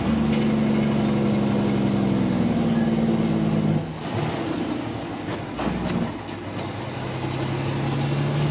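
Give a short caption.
Turbocharger whistle of a 2006 Peterbilt 379 diesel heard from inside the cab, rising in pitch each time the engine pulls and falling away when it lets off, over steady engine and road noise. The engine note climbs and drops repeatedly as the truck works through the gears.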